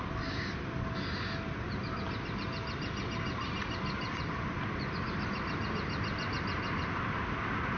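A bird calling with two rapid trills of high, evenly repeated notes, each lasting about two seconds, over faint outdoor background noise that swells slightly near the end as a distant train approaches.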